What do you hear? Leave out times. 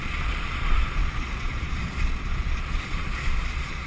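Cross-country skis sliding and hissing over wet snow on a downhill run, with rushing wind buffeting a GoPro's microphone.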